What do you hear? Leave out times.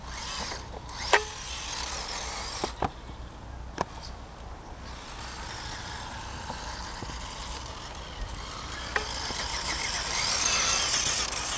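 Electric radio-controlled Tamiya Holiday Buggy driving on hard snow: its motor and tyres make a hissing, scrabbling noise that swells and fades in bursts as it speeds up and slows.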